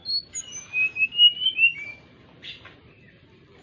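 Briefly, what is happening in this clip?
Brown-chested jungle flycatcher singing clear, flute-like whistles.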